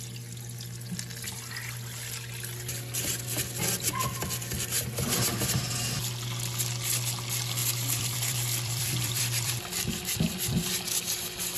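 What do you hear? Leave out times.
Parts-washer pump humming and solvent splashing over a gloved hand working inside a cast worm gearbox housing.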